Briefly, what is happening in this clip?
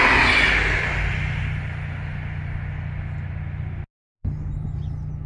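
Passenger coaches of an electric train rushing past on the rails.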